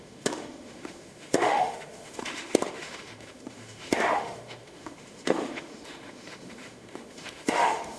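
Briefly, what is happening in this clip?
Tennis rally on a clay court.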